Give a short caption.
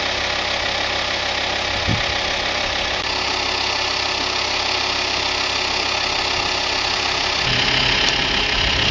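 Volkswagen Transporter ambulance's engine idling steadily, heard close up at the front of the van.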